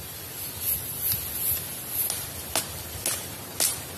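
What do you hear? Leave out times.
Machete blade chopping and shaving a wooden stake held upright: a run of irregular, sharp wooden chops, a few much louder than the rest.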